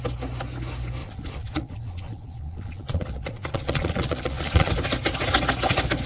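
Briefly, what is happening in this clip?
Silicone-coated whisk stirring thick cheesecake batter in a glass bowl.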